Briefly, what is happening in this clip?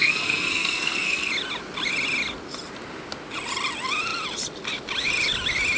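Electric motor and drivetrain of an Axial RC truck whining in short bursts, the pitch rising and falling as the throttle is worked while it churns through snow.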